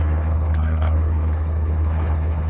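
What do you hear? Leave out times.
Jabiru light aircraft's engine and propeller running steadily, heard from inside the cockpit as a loud, even, low drone.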